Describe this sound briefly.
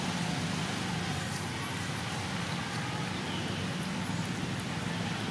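Steady low engine hum, like distant road traffic.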